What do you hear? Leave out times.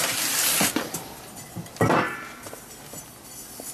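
Two loud clunks of a heavy Continental aircraft engine cylinder being set down and shifted on a steel-topped workbench.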